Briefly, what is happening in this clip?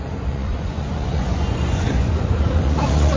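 Ride noise from an open-sided rickshaw moving along a road.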